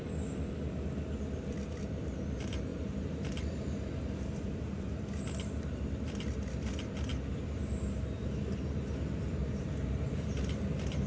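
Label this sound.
diesel locomotive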